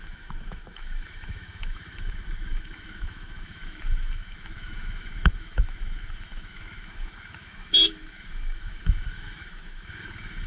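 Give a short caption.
Motorcycle engine running at low speed along a rutted, muddy dirt road, with scattered sharp knocks and rattles from the bike jolting over bumps.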